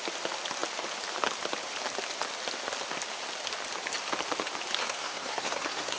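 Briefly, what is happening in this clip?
Steady rain falling, with many individual drops ticking sharply through an even hiss.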